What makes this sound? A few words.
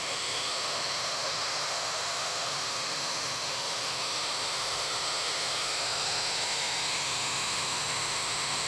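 power sander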